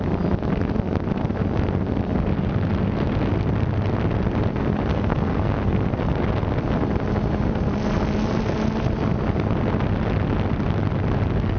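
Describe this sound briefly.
DJI Phantom 2 quadcopter's electric motors and propellers buzzing steadily in flight, heard from the GoPro mounted on it, with wind on the microphone.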